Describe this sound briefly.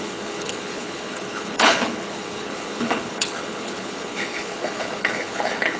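Light clicks and taps of plastic measuring spoons and spice jars being handled.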